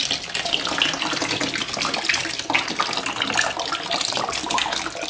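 Contact lens solution pouring in a thin stream into a large tub of glue mixture: a steady splashing trickle, with the surface bubbling up as the stream hits it.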